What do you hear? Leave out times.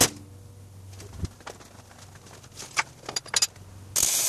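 Wire-feed (MIG) welding arc on steel: a few short crackling bursts from tack welds first.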